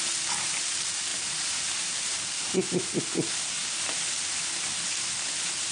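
Lamb rib chops sizzling steadily on a hot cast-iron cauldron-lid griddle as more raw chops are laid on with tongs. About three seconds in, a brief burst of voice cuts in over the sizzle.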